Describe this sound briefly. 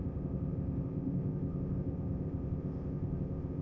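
Steady cabin noise inside an Airbus A321-200 climbing out after takeoff: a loud low rumble of engines and airflow, with two faint steady tones, one low and one higher.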